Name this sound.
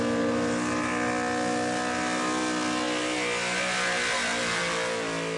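truck engine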